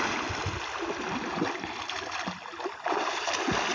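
A swimmer doing front crawl, arms and kicks splashing through river water. The splashing gets louder from about three seconds in.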